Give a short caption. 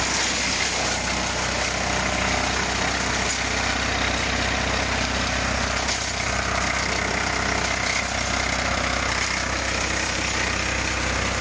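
Farmi Profi CH27 wood chipper running off its FiatAgri 115-90 tractor, a steady loud machine drone while branches go through the feed rollers.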